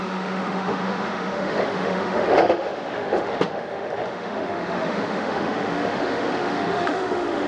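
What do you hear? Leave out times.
Diesel engines of wheel loaders and a dump truck running under load, with a few clattering knocks where rock and soil drop into the truck's steel bed.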